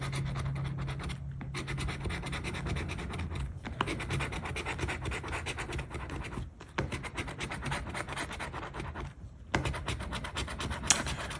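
A silver coin scratching the coating off a paper scratch-off lottery ticket in quick back-and-forth strokes, in several runs broken by brief pauses.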